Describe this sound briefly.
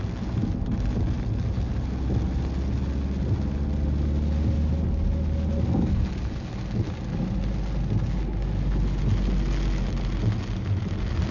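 Heavy rain falling on a car, heard from inside the moving car's cabin over a steady low rumble of engine and tyres on the wet road.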